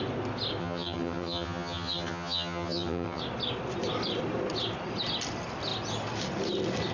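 A small songbird chirping over and over, about two to three short, slightly falling chirps a second, with a few sharp crinkles from a plastic wrapper being handled.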